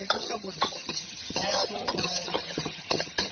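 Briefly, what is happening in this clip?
Sliced onions sizzling in hot oil in an iron wok, a steel ladle stirring them and scraping and clinking against the pan again and again.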